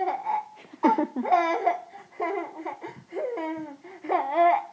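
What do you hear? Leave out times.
A young boy laughing and babbling in a high voice, with no clear words.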